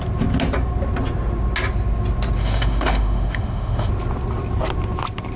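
A few small, sharp clicks and taps of power cables and plastic connectors being handled inside an open computer case, the sharpest near the end, over a steady low hum.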